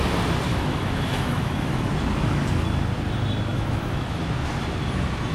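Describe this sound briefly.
Steady city street traffic, mostly motorbikes and cars running past, a continuous low rumble.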